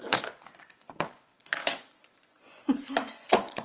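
Handling noise from a phone camera being repositioned on a broken tripod: about six irregular knocks and clatters over four seconds.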